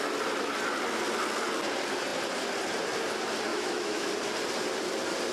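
G-scale model train rolling along its track: a steady sound of wheels running on the rails.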